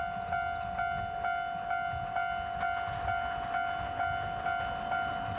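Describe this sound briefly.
D51 steam locomotive hauling a train of coaches approaches and passes.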